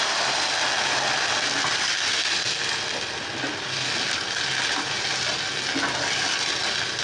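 Water poured into a saucepan of mango pieces frying in hot mustard oil, hissing and sizzling loudly, then easing to a softer sizzle as it settles. A spoon stirs the pan near the end.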